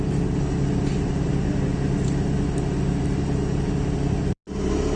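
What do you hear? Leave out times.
Large diesel forklift with a tyre-handler attachment idling steadily, a low even engine hum.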